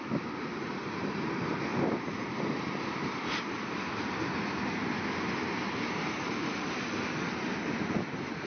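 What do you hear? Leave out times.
Freight train of tank cars rolling past, steel wheels rumbling along the rails with irregular clicks and clatter.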